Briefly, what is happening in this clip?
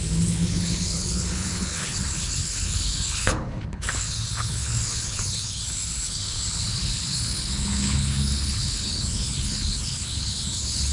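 Aerosol spray paint hissing from a spray can in long strokes, stopping briefly several times between strokes.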